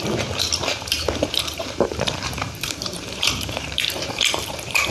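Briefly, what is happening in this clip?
A man eating rice and curry by hand: chewing and wet mouth smacks, with frequent short sharp clicks.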